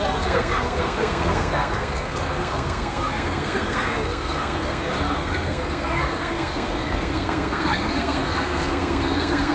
Guǎngzhōu St, Wanhua District - SoundWalk
Taipei City, Taiwan, 3 December 2012